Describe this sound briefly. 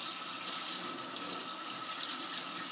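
Kitchen tap running into a stainless-steel sink.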